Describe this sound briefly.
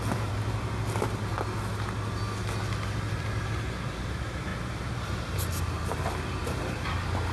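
An engine running somewhere in the yard, heard as a steady low hum that shifts a little in pitch.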